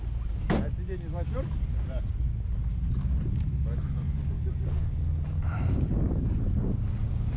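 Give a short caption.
Car engine running steadily, a continuous low rumble.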